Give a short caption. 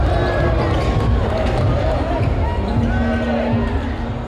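Live game sound in a gym: a basketball bouncing repeatedly on the hardwood floor, with voices of players and spectators echoing around the hall.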